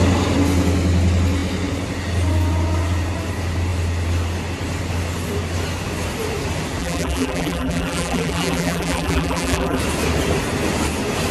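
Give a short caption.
Diesel freight locomotive passing close by.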